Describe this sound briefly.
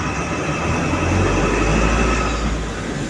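City bus in motion heard from inside the cabin.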